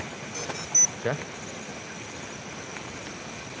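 A sharp click and, about a second in, a short high beep from handling a phone gimbal while it is being set up, over the steady high chirring of night insects such as crickets.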